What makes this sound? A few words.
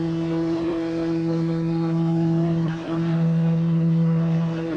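airplane engine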